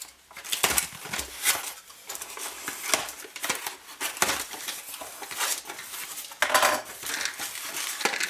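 Cardboard parcel being opened and unpacked by hand: the packing tape slit with a knife, the flaps pulled open and the contents rummaged. A busy run of scrapes, rustles and light knocks.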